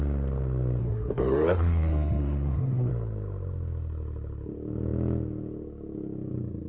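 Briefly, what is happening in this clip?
Turbocharged VW Polo TSI engine, remapped to stage 2 and fitted with an aftermarket exhaust.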